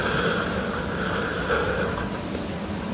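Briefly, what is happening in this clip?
Bodum Pebo glass vacuum coffee maker cooling off the heat: faint watery bubbling and hiss from the glass chambers.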